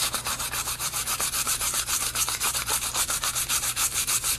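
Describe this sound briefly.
Toothbrush scrubbing lead and carbon fouling off a foam-soaked aluminum rimfire suppressor part in rapid back-and-forth strokes.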